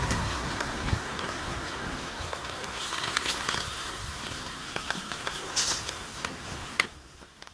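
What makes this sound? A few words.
raku pottery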